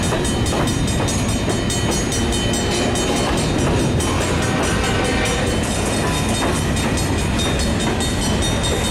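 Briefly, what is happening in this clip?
Freight train of covered hopper cars rolling past close by: a steady, loud rumble of steel wheels on rail, with clickety-clack as the wheels cross rail joints.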